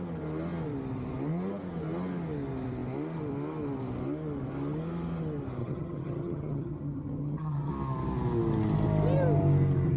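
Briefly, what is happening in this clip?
Snowmobile engine revving up and down again and again as the rider works the throttle through deep powder.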